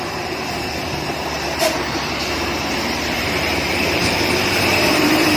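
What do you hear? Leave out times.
Diesel engine of a loaded Hino cargo truck labouring up a steep grade, a steady low drone growing louder as the truck comes closer.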